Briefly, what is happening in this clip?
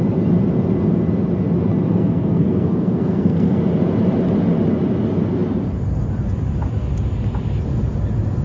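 Steady cabin roar of an Airbus A350-900 on approach, heard from a window seat over its Rolls-Royce Trent XWB engine: engine and airflow noise.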